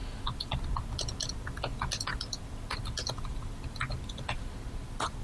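Typing on a computer keyboard: irregular key clicks with one louder keystroke near the end.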